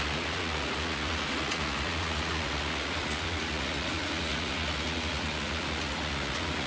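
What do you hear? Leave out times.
Steady rushing noise of heavy typhoon rain and wind, with a few faint ticks and a low steady hum underneath.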